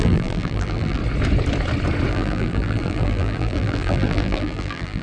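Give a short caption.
Mountain bike riding fast down a dirt trail, heard from a camera on the bike or rider: a steady rumble of wind and tyres on dirt, with a few sharper clatters as the bike hits bumps.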